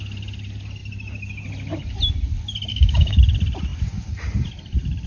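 Low, irregular animal grunts and snorts start about two seconds in and are loudest a little after three seconds. Above them a bird repeats a falling trill with short rising chirps.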